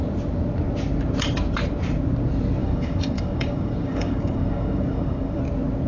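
Scattered sharp metallic clicks and taps of a ratchet and small bolts being handled against the underside of a motorcycle engine, with a pair of louder clicks just under one and a half seconds in, over a steady low hum.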